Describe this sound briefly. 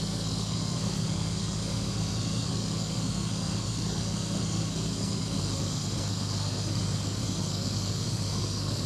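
Fire engine running steadily to pump charged hose lines: a constant low engine drone under a wide hiss.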